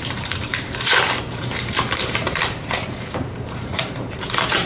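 Foil wrapper of a baseball card pack being torn and peeled open by hand: irregular crinkling and crackling, loudest about a second in.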